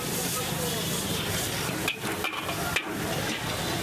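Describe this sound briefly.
Vegetables and onions sizzling in a large wok over a high flame while a steel ladle stirs and scrapes them.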